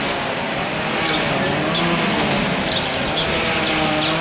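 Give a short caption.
Flying insect buzzing close to the microphone, a pitched hum that keeps rising and falling in pitch, with short high chirps scattered throughout.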